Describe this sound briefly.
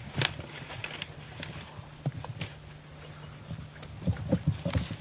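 Whitetail deer footsteps in dry grass and leaves.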